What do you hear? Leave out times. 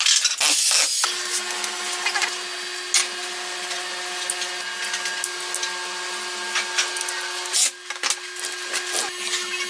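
Wood pieces being handled and set down on a wooden workbench.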